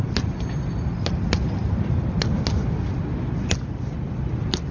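Boxing gloves striking focus mitts: seven sharp smacks, two of them in quick one-two pairs, over a steady low background rumble.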